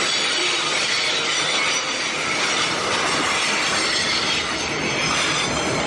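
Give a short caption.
Loaded freight wagons rolling steadily past on curved track, with a continuous rumble and rattle of wheels and couplings overlaid by layered high-pitched wheel squeal.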